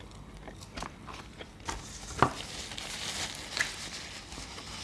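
Close-up chewing and biting of burgers and fries, wet mouth clicks and smacks, with a sharper click about two and a half seconds in.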